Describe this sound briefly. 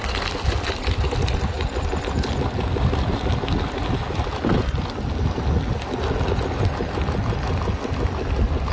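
Halo Rover hoverboard rolling over cracked asphalt: a steady rumble of the wheels on the rough surface.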